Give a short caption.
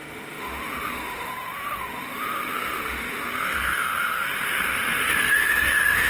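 Motorcycle engine heard from the rider's seat, running quietly at low speed.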